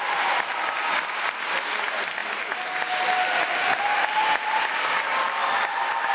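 Large audience applauding steadily, dense continuous clapping.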